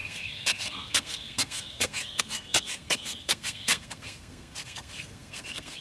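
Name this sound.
digging bar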